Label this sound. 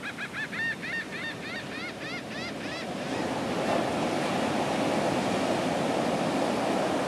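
ocean waves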